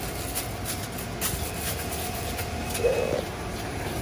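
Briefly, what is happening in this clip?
Plastic film and a plastic bag handled at a food stall: faint crinkles and clicks over a steady low background rumble and a faint steady hum.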